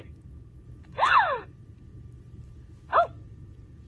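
Hasbro Trolls doll's recorded voice sound set off by its button: a few short, breathy gasps, the loudest about a second in and a brief one near the end.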